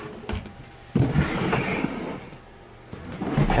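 A cardboard memorabilia box being handled on a desk: a sharp knock, then about a second of cardboard scraping and rubbing, with a few lighter knocks just before the end.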